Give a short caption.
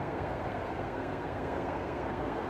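Metro train running, heard from inside the carriage: a loud, steady rumble with rail noise.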